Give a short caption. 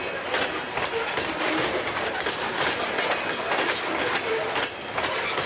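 Loaded covered hopper cars of a freight grain train rolling past close by: steady rolling noise from the wheels on the rails, with rapid clicking as they cross the rail joints.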